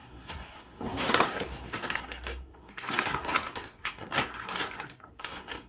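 Plastic packaging bags crinkling and rustling as they are handled and rummaged through inside a cardboard box, in irregular crackly bursts.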